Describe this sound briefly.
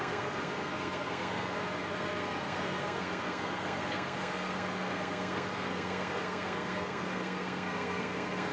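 Rotary snowblower machine's engine and blower running steadily under load, a droning hum with a steady whine over a rushing noise.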